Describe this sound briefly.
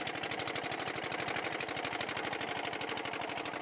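A boat's engine running steadily, with a fast, even knocking beat.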